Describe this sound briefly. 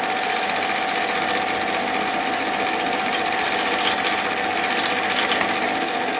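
Super 8 film projector running: a steady mechanical whir of the motor and film transport with a constant hum.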